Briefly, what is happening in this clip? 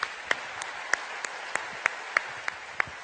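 Audience applauding.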